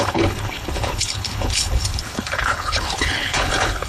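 Scattered light clicks and clinks of utensils and dishes over a low steady rumble.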